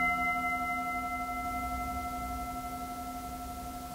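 A struck cymbal ringing out, a few steady bell-like tones slowly fading away.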